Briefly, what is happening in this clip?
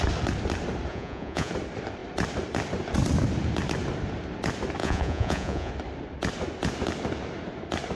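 Aerial firework shells bursting in a display.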